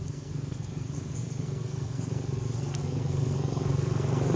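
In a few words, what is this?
engine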